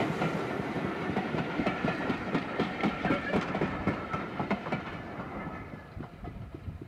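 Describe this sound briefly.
A steam-hauled train of passenger coaches running past close by, its wheels clicking quickly and rhythmically over the rail joints.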